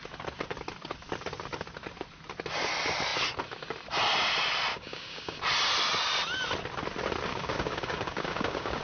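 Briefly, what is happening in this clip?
Heavy rain pattering densely on a tent, a fast crackle of drops.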